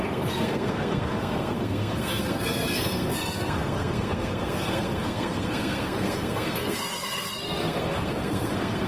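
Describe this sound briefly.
Wheeling & Lake Erie freight train rolling by with a steady rumble.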